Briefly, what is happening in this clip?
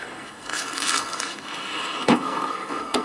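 Light metallic clicks and scrapes of hand tools and suspension hardware being worked on in a car's wheel well.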